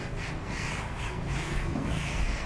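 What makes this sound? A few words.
whiteboard eraser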